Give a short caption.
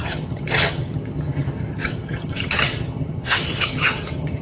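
A kitchen knife cutting and peeling the dry, papery skin off a hand-held onion.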